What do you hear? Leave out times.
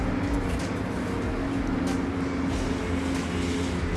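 Steady kitchen hum with a low rushing noise as oil heats in a steel kadhai on the stove.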